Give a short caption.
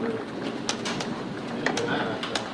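Indistinct speech from people talking across a meeting room.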